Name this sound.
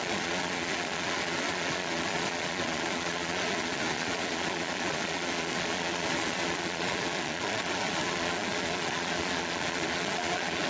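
waterfall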